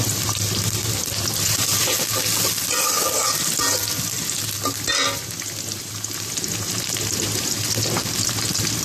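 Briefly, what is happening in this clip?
Sliced onions and green chili strips sizzling as they fry in hot oil in a metal kadai, stirred with a metal spatula. A few louder scrapes of the spatula against the pan stand out.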